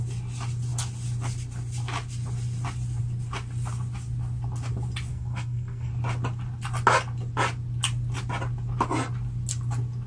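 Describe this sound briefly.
Close-up chewing of bread: small, irregular mouth clicks and soft crunches, with a few louder handling noises, over a steady low electrical hum.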